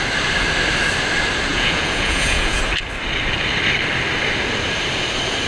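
Wind rumbling on the microphone over the steady rush of surf breaking on a shingle beach, with a single sharp click about two and a half seconds in.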